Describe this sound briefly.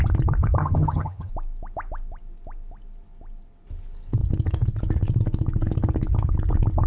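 Beaked whale echolocation clicks: a dense, rapid click train that thins out into slower, separate clicks, each sweeping upward in pitch.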